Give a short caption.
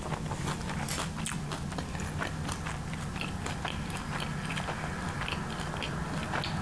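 A person chewing a mouthful of fried avocado egg roll: irregular small crunches and mouth clicks, over a steady low hum.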